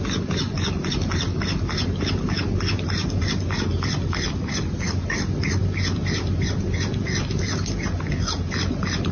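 Cat chewing a hard treat: rapid crisp crunches, several a second, over a steady low hum.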